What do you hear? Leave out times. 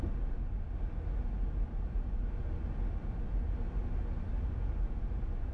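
Steady low rumble of a car driving along a highway: road and wind noise.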